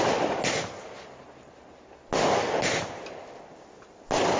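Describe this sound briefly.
Firework King "666" barrage cake firing, a rapid run of launch bangs and aerial bursts.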